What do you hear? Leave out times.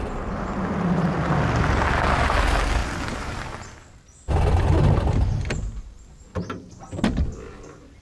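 A car drives past.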